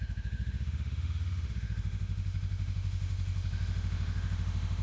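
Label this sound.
motorcycle engine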